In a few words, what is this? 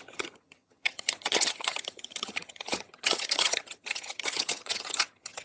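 plastic bag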